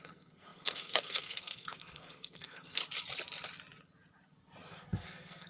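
A freshly landed mangrove snapper being handled on shell-strewn ground among leaves: two spells of rustling and clattering, each about a second long, with a short low thump near the end.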